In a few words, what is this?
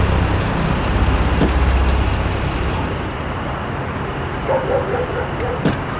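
car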